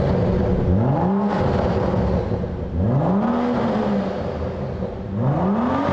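A BMW 135i's turbocharged straight-six is revved three times while parked, breathing through a Berk Technology full-race catback exhaust. Each rev rises and falls back to a steady idle, and the last one goes highest.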